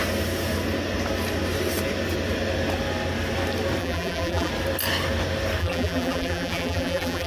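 Steady machine hum of the room, with one sharp click, like a utensil on a dish, about four and a half seconds in.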